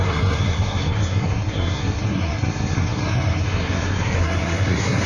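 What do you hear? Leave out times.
Road traffic: a steady low rumble of cars and a bus passing close by on a busy road.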